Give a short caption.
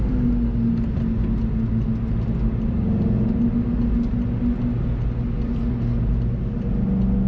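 VW Golf 7.5 GTI TCR's 2.0-litre turbocharged four-cylinder engine heard from inside the car. It runs at fairly low, steady revs.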